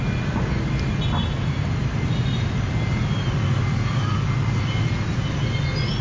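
Steady street traffic rumble, with short faint high tones scattered through it.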